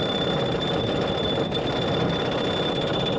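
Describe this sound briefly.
Wooden roller coaster train being hauled up its chain lift hill: a steady mechanical rumble with a thin, high whine held throughout.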